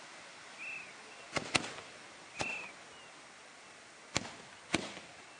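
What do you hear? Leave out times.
Tezutsu hand-held bamboo-tube fireworks: a faint steady hiss.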